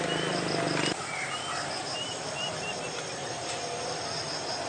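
Night insects chirping in a steady pulsed trill, with a run of short high chirps over it; a low hum stops about a second in.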